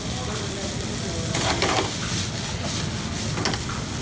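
Chicken strips and bell peppers sizzling in a frying pan over a gas flame while being stirred with a wooden spatula. A sharp knock comes about three and a half seconds in.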